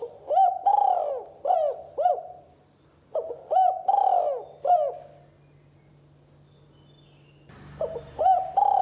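Spotted dove cooing: three phrases of several short, rising-and-falling coos each, with a pause between the second and third.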